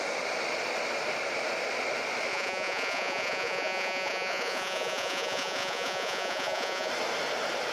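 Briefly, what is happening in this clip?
Hair dryer blowing steadily on the edge of a laptop screen to soften the display adhesive.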